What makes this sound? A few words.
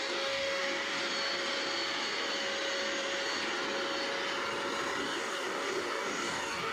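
carpet cleaner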